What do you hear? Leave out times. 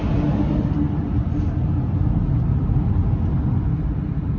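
Steady road and engine noise heard inside the cabin of a moving Kia car driving at speed.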